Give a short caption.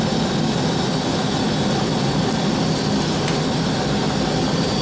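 Pot of beef and pork sinigang broth at a rolling boil, bubbling steadily.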